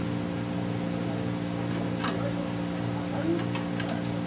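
Hand ratchet clicking in a few separate strokes as it turns a mounting bolt on a new oil pump fitted to a bare Ford 302 V8 block, over a steady low hum.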